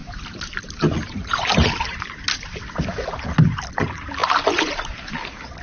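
Kayak paddle strokes through shallow water, about one stroke a second, with one sharp knock about three seconds in.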